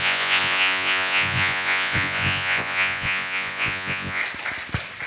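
Audience applauding, a dense patter of many hands clapping that slowly dies down and then cuts off suddenly.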